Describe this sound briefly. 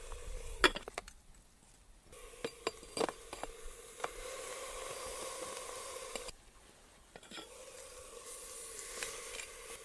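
Marinated pork sizzling inside a steaming aluminium milk can as pieces are dropped in with metal tongs to cook on the heated stones of a khorkhog. Scattered sharp clinks of the tongs against the can.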